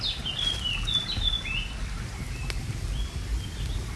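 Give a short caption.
Wood fire crackling with a songbird singing short chirping phrases, in two spells.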